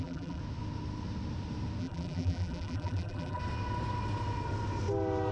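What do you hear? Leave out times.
Union Pacific freight train passing at track speed: locomotive diesel engines running.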